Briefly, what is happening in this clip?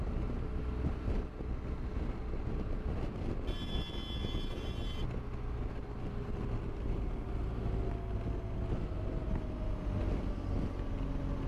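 Motorcycle engine running at highway cruising speed, its note drifting slowly up and down, under heavy wind rush on the helmet-camera microphone.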